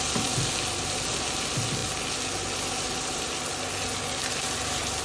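Pollock filets sizzling steadily in butter and oil in a skillet.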